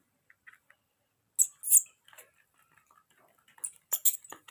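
Metal spoon clicking and scraping against a small plastic bowl while mashed food is scooped up, with two sharp clicks about one and a half seconds in and a cluster of clicks near the end.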